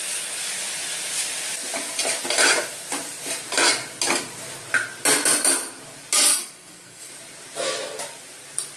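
Stainless steel kitchen tins and lids clinking and clattering as they are handled on a shelf: a string of sharp metallic clinks, several in quick succession in the middle.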